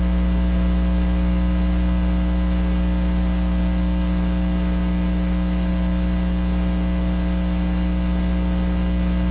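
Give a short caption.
Steady low electrical mains hum with its buzzy overtones, unchanging throughout, with nothing else heard.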